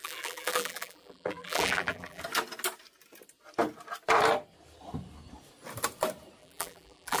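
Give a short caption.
Bamboo stems cracking and knocking: irregular sharp snaps, some loud, some in quick clusters.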